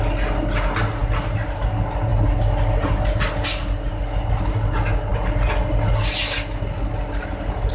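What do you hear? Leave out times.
Diesel locomotive engine running steadily as the locomotive moves: a deep rumble with a constant hum.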